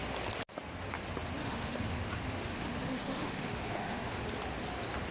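Insects trilling steadily in the surrounding woodland, a continuous high-pitched, fast-pulsing drone. All sound cuts out for an instant less than a second in.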